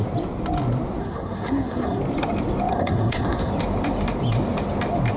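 Screwdriver work on the mains terminal block inside a streetlight's metal gear box, with a sharp metallic click a little over halfway through and another at the end.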